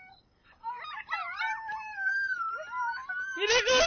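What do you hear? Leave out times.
A pet dog howling along with people imitating howls: long drawn-out howls that glide and slowly fall in pitch, often two voices overlapping.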